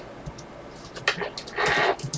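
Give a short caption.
Typing on a computer keyboard: a run of quick, faint key clicks.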